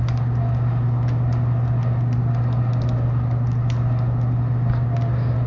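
Crust of a freshly baked no-knead loaf crackling as it cools: many faint, irregular ticks and pops, the sound of a really crispy crust as the steam inside contracts. A steady low hum runs underneath.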